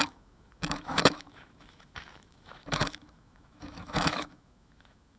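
Footsteps crunching on gravel: several uneven steps about a second apart, the last about four seconds in.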